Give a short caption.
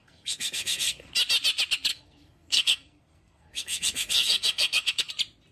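Caged greater green leafbird (cucak ijo) singing loud bursts of rapid, sharp repeated notes, a dozen or so short bursts with brief pauses between them.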